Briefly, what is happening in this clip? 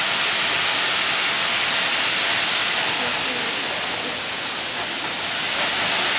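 Steam hissing loudly and steadily from BR Standard Class 7 Pacific steam locomotive 70013 Oliver Cromwell.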